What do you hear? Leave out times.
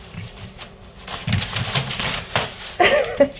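A puppy scrambling in a plastic basket crate with crumpled paper: paper rustling and paws scuffing the plastic.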